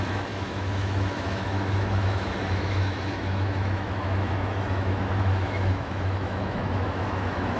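Tank cars of a crude oil train rolling past close by: a steady, loud rumble of steel wheels on the rails.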